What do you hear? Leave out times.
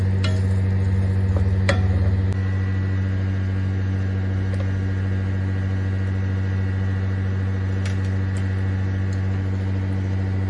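Chickpeas, onion and barberries frying in oil in a pot, with a light sizzle and occasional scrapes and taps of a wooden spoon stirring them. A steady low hum runs underneath and is the loudest sound.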